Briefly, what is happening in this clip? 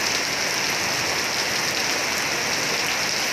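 Heavy rain falling steadily, a dense even hiss of drops striking surfaces.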